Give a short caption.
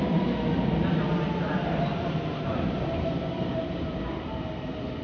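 Meitetsu 3100 and 3700 series electric train pulling into an underground station platform.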